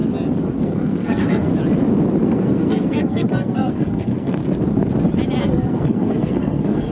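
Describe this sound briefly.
Steady wind buffeting the camcorder microphone, with faint voices of people talking in the background now and then.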